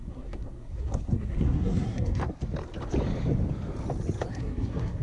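Wind buffeting the microphone as a steady low rumble, with a few short knocks on the boat while a landing net is brought aboard.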